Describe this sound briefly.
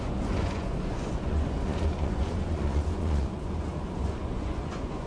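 Tram running on rails.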